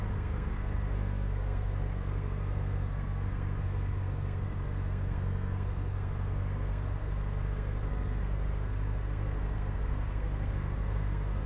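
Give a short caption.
Single-engine piston airplane's engine and propeller droning steadily through the cockpit at low landing power, through final approach, touchdown and the landing roll.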